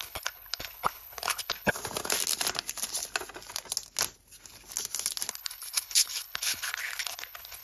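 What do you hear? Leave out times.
Plastic shrink-wrap being torn and crumpled off a Blu-ray steelbook case: irregular crinkling and crackling.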